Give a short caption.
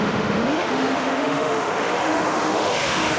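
Drag-racing cars launching hard from the line, engine pitch rising again and again as they pull through the gears. Several runs follow one another, each starting and stopping abruptly.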